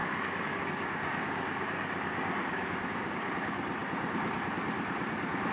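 Truck-mounted mobile rice mill running steadily, its engine and belt-driven hulling machinery making a constant mechanical noise with no change, while rice is put through a further milling pass to whiten it.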